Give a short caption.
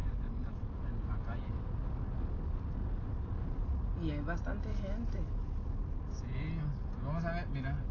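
Steady road and engine noise heard inside a moving car's cabin at highway speed, with low voices talking now and then over it.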